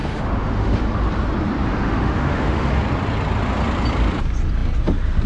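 Steady city traffic noise with a car running close by as a taxi pulls up to the curb.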